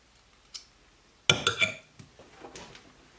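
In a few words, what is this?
spoon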